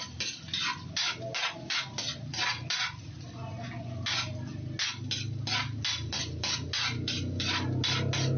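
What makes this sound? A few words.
spatula on wok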